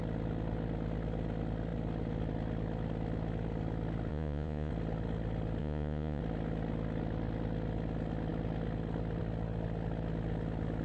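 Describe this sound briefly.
Towing fishing boat's engine running steadily with a constant low hum as it pulls a capsized boat on tow ropes.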